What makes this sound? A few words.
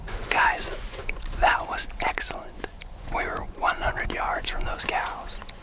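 whisper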